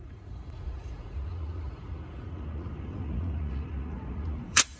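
Plastic toy propeller launcher (a spin-top shooter) firing its spinning disc: one sharp, loud snap about three-quarters of the way in, with a smaller click just after. A low, steady rumble runs underneath.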